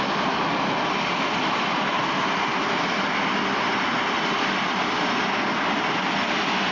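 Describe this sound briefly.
Jet airliner engine noise from a Skymark Airlines Boeing 737-800 landing, a loud even rush.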